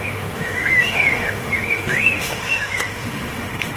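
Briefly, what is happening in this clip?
A Greater Swiss Mountain Dog puppy gnawing on a knucklebone, with a few sharp clicks of teeth on bone.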